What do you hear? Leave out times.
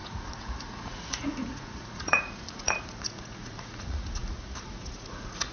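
A cat eating from a small bowl.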